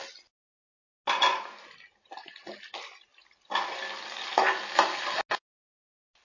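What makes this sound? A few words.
stirring pan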